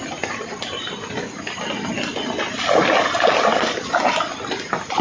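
Steady rush of a flooded river. From about two and a half seconds in comes a louder, irregular run of rough sounds and sharp clicks.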